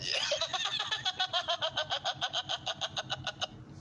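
A young man laughing hard: a long unbroken run of quick, even ha-ha pulses, about seven a second, that breaks off just before the end.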